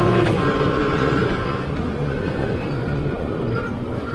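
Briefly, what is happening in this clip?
Yamaha YXZ1000R side-by-side's three-cylinder engine running on the track.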